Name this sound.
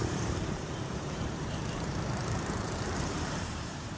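road traffic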